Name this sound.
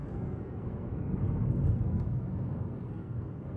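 car interior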